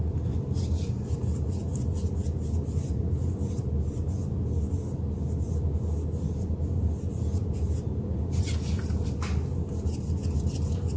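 A wide flat paintbrush scrubbing acrylic paint across a canvas in quick, repeated scratchy strokes as it blends the darker colour in. A few strokes near the end stand out louder. A steady low hum runs beneath.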